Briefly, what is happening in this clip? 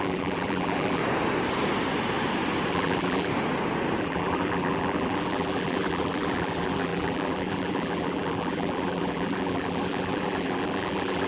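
Pacific surf breaking on a sandy beach: a steady rush of waves.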